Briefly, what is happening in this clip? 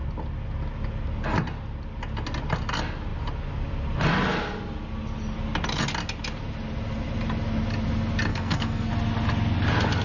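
Steel load-securement chains rattling and clanking against steel beams as they are handled and hooked on a flatbed trailer.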